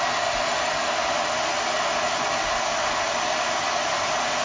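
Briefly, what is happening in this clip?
Handheld hair dryer blowing steadily, drying chalk paste on a board.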